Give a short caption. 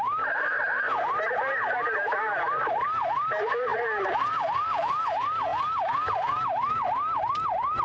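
Police car siren on yelp.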